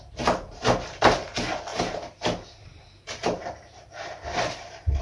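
Quick, repeated scraping strokes, about three a second with a short pause near the middle, from dry malt that has set hard into lumps being scraped and broken up to dose the bottles.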